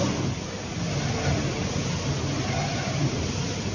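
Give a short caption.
The gantry drive of an AccTek AKJ1530F fiber laser cutting machine traversing the cutting head rapidly along the empty bed, with a steady mechanical running sound and a thin high whine.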